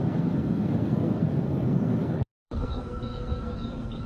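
Bullet train running at speed, heard inside the carriage as a steady rushing rumble. After a brief cut about two and a half seconds in, the cabin is quieter, with a faint steady whine over the running noise.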